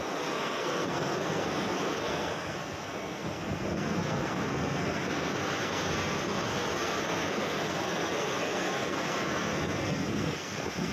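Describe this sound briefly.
Ocean surf breaking and washing up a sandy beach, with wind buffeting the microphone. The wash swells and eases.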